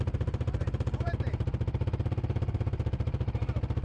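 Off-road vehicle engine running at a steady speed with a fast, even putter that does not rise or fall.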